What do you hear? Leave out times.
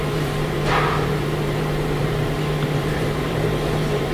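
Steady low hum of room tone, such as ventilation or a fan.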